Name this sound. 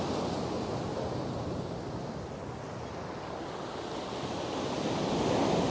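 surf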